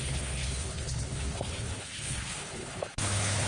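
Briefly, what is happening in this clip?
Pressure washer jet spraying water onto a boat hull: a steady hiss of spray over the hum of the washer's pump motor.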